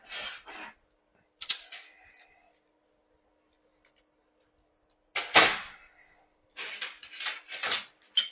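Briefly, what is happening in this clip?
Irregular metal clanks and clinks as locking C-clamp pliers and a steel exhaust tube and bracket are handled, unclamped and set down on a metal welding table.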